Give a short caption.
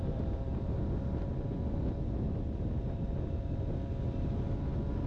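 Triumph Street Triple RS inline-three engine running at road speed under heavy wind noise on the microphone.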